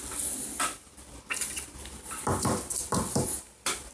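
Handling noise from small phone parts: light clicks, taps and rustles, with a cluster of sharper knocks in quick succession a little past halfway.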